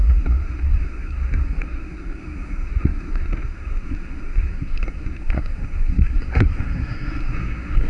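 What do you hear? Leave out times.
Snowboard sliding and scraping over chopped-up, tracked snow, with many sharp knocks as the board chatters over bumps, all under low wind buffeting on the camera's microphone.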